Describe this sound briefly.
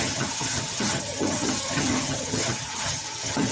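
Chopped vegetables and masala sizzling in a kadhai while a wooden spatula stirs them, scraping against the pan in short irregular strokes.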